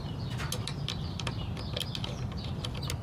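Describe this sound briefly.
Small, sharp metal clicks and taps as brass standoffs are threaded by hand into a Raspberry Pi case, scattered irregularly.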